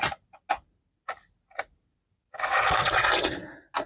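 Handling noise from pennies being picked up and moved by gloved hands on a wooden table: four light clicks about half a second apart, then about a second of rustling, and one more click at the end.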